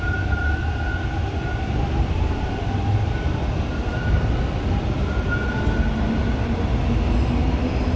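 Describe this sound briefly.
Interior of a T1 subway car running at speed through the tunnel: a steady low rumble of wheels on track, with high-pitched squeals that come and go and a few clacks over rail joints.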